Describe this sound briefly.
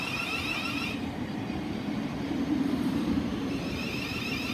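Thameslink Class 700 (Siemens Desiro City) electric multiple unit arriving and slowing into the platform, its wheel rumble growing louder as the carriages pass. Over the rumble sits a high electric whine from its traction equipment as it brakes.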